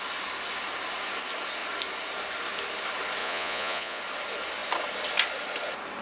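Cooked mantis shrimp being peeled by hand: a few small clicks and cracks of shell and legs breaking off, the loudest near the end, over a steady hiss that thins out just before the end.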